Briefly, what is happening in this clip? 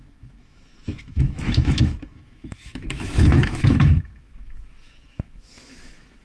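Someone rummaging through belongings: a dresser drawer sliding open and shut, and objects knocked, shifted and rustled.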